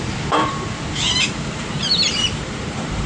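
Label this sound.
aerosol spray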